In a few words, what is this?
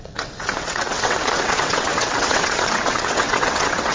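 audience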